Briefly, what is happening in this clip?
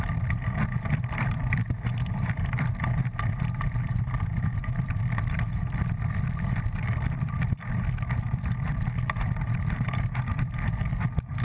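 Steady low rumble of wind buffeting and movement noise on a camera travelling fast along a leaf-covered dirt trail, unbroken throughout.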